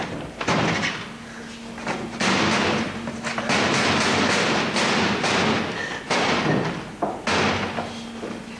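Irregular heavy thumps and knocks, about one or two a second: feet stamping on a wooden stage floor, over a faint low hum.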